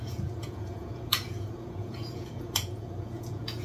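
Four light, sharp clicks of kitchen utensils against dishware, spaced about a second apart, over a low steady hum.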